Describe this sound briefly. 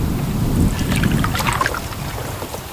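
Canoe paddle strokes in calm water.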